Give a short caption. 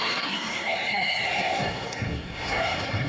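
Volleyball rally sounds over arena crowd noise.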